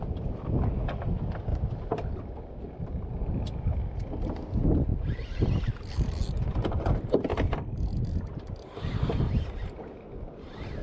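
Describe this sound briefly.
Wind buffeting the microphone and water moving around a small boat's hull, with scattered small clicks and knocks from fishing rod and reel tackle being handled.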